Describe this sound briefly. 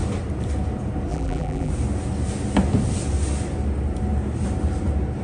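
Working kitchen background: a steady low rumble and faint hum.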